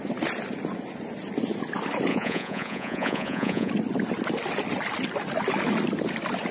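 Legs wading through shallow seawater, sloshing and splashing in an uneven rhythm of steps, with a few sharp splashes.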